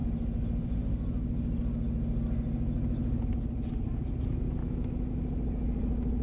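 A houseboat's engine running at a steady speed while under way, a constant hum with a low rumble beneath it.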